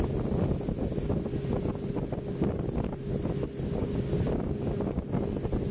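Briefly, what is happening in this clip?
Speedboat's engine running steadily at speed, a constant hum, with wind buffeting the microphone and water rushing past the hull.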